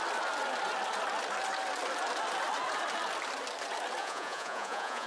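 Studio audience applauding and laughing, the clapping easing off a little toward the end.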